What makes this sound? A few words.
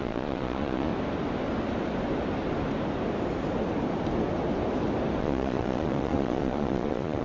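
wind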